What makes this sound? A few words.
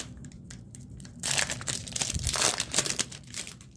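booster pack wrapper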